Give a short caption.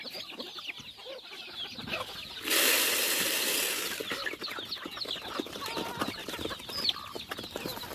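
A flock of free-range native chickens clucking, with chicks peeping, as they gather to feed.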